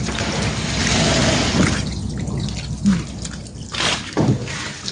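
A person chewing a bite of ripe apple close to the microphone, with wet, crunchy chewing sounds, and a rushing noise over the first two seconds.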